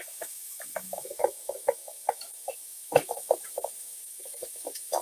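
Wire whisk clicking against the sides of a stainless steel saucepan as milk is whisked into a butter-and-flour roux for béchamel. The clicks come quickly and irregularly, several a second, some louder than others.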